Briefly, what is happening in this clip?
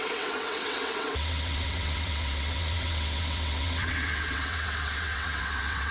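AmeriBrade belt grinder running.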